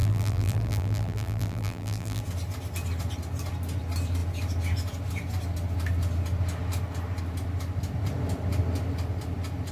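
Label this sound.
water tap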